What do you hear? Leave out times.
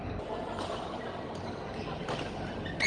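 Badminton rally.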